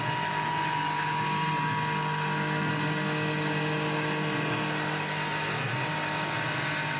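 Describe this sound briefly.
Tormach PCNC 1100 CNC mill cutting a pocket in aluminum bar stock with a roughing end mill under flood coolant. A steady spindle whine sits over the hiss of the cut and the coolant spray.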